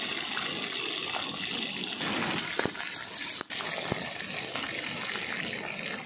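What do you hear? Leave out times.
Running, splashing water as a steady rushing hiss that changes level and character abruptly several times.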